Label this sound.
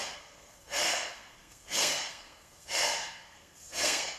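breathing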